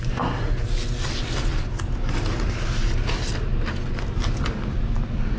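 Masking tape and plastic masking sheet being handled: irregular crinkling and light ticks with a few short rustling pulls, and a sharp click right at the start.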